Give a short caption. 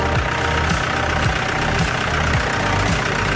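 A Mahindra jeep's engine running steadily as the jeep drives up close and past on a muddy track.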